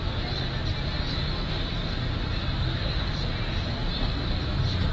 Guangming Rd., Magong City - in the Street
in the Street, Traffic Sound, The crowd, In front of the temple
Penghu County, Taiwan